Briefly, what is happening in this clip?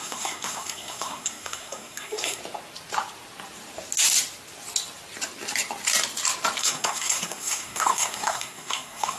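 Dogs taking treats from a hand and chewing them: an irregular run of short mouth clicks, snaps and smacks, a few of them sharper and louder.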